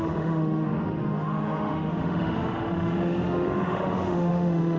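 Engines of a pack of saloon race cars running round an oval tarmac track. The engine note stays steady, wavering only a little in pitch.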